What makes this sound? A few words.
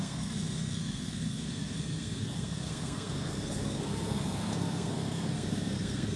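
engine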